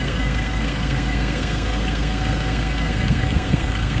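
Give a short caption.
Dutch automatic half-barrier level-crossing warning bells ringing steadily while the barriers are down, a sign that a train is approaching. Beneath them is a low traffic hum.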